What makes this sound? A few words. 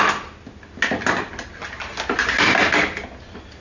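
vacuum cleaner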